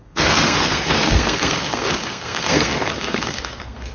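Clear plastic bag crinkling and rustling as hands open it and reach inside. It starts abruptly about a third of a second in and tapers off near the end.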